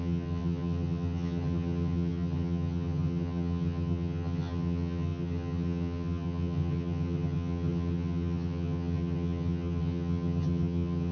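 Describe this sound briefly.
Turboprop airliner's engines and propellers heard from inside the cabin while the plane taxis after landing: a steady low drone with a thin high tone held over it.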